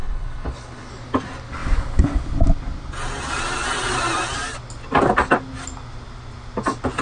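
Cordless drill with a small twist bit boring a hole through a wooden board, running for about a second and a half midway. Short knocks of the board being set down and handled on the workbench come before and after.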